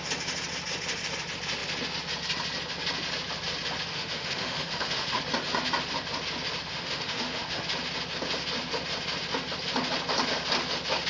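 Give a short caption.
Stone crusher running with its screen, a steady machine drone under a dense, continuous rattle of crushed stone clattering over the mesh and down the metal chutes.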